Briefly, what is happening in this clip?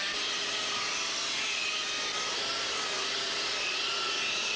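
Hand-held rotary polisher running, buffing polishing paste over a composite mould with its pad. It gives a steady whine over a hiss.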